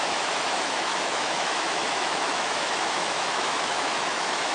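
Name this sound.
stream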